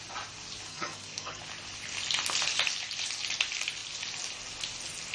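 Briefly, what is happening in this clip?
Rava puri deep-frying in hot oil in a kadai: a steady sizzle with dense crackling that gets busier in spells while a slotted spatula presses and turns the puri.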